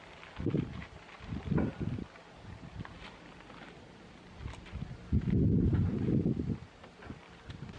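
Microfiber towel rubbing over a painted car bonnet in a few wiping strokes, buffing off a spray-on quick coat; short strokes about a half and one and a half seconds in, and a longer, louder one about five and a half seconds in.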